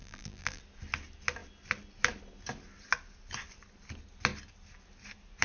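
A spoon clinking and scraping against a stainless steel bowl in quick, irregular strokes, about two or three a second, as mashed potato and spices are stirred together.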